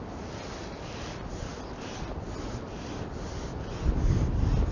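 Gusty wind buffeting the microphone with a rough, rustling noise, and a heavier low rumbling gust about four seconds in.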